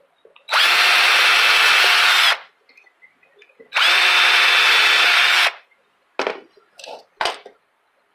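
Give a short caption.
Power drill driving screws to fasten a plastic spring-terminal block down.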